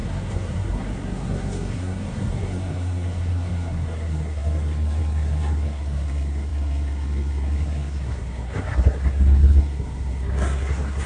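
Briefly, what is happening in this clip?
Farm utility vehicle's engine running steadily at low speed, heard from inside the cab.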